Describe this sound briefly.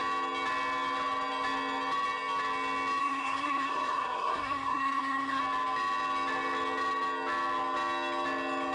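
Russian Orthodox church bells ringing a loud festive Easter peal, many bells struck together over a steadily repeating low bell.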